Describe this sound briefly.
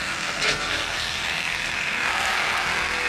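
Electric dog grooming clippers running steadily as they shave a dog's coat.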